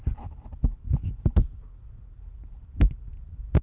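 Handling noise from a RODE VideoMic Go shotgun microphone as fingers grip and adjust its body, heard through the microphone itself at +20 dB gain. It is an uneven run of clicks and knocks, with two sharp, loud clicks about three seconds in and near the end as the gain is switched back down toward 0 dB.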